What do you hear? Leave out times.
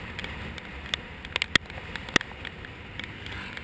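Motor scooter being ridden: a steady rumble of wind and engine on a handlebar-mounted camera, broken by frequent sharp clicks and knocks.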